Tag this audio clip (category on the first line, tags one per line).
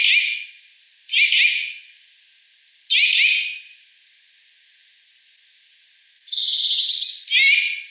Sound effects > Animals
birds
birdsong
nature
nuthatch